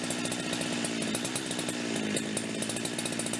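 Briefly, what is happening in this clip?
A home-built two-stroke chainsaw running unloaded at high revs, held steady for a no-load RPM check of its carburettor tune, with slight wavers in pitch. The carburettor is set a little rich.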